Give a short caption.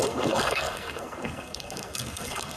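Canoe paddles splashing and dripping in river water, in irregular strokes, with a few light clicks and knocks.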